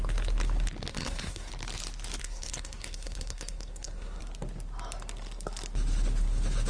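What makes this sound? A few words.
plastic bag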